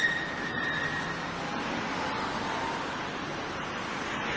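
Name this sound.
steam whistle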